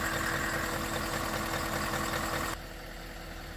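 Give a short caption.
Scania S520's 16-litre V8 diesel idling steadily.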